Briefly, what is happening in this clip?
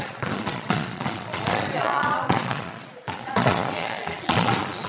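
Volleyballs repeatedly struck and bouncing in many short thuds, mixed with several players' voices calling and chattering in a large sports hall.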